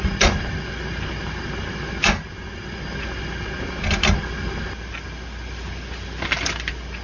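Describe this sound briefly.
Sweet potatoes being washed by hand in a plastic basin in a stainless-steel kitchen sink.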